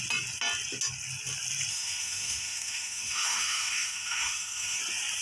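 A metal spoon knocked sharply about five times in quick succession as masala powder is tipped into a clay cooking pot. Then a wooden spatula stirs and scrapes the spiced chicken and onions in the clay pot, a steady rustling scrape.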